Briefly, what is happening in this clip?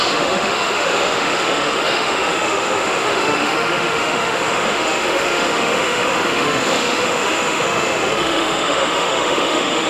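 Scale RC trucks' electric drive motors and gearboxes whining, the pitch wavering up and down with the throttle.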